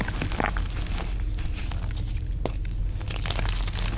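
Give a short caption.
Gym chalk chunks being squeezed and crumbled between the fingers, giving a steady run of soft crunches and small dry crackles as the chalk breaks up into powder.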